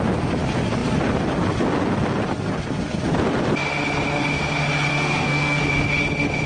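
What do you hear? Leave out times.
Aircraft turbine engines and rotor running on a carrier flight deck: a loud, steady rush of engine noise with a droning hum.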